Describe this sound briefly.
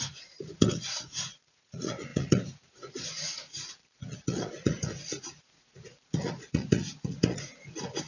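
Pen writing on paper: faint scratching in short runs of strokes, with brief pauses between them.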